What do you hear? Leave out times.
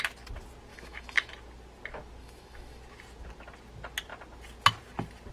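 Scattered small clicks and taps of metal reel parts being handled as the main gear is fitted into a D.A.M. Quick 441N spinning reel's housing.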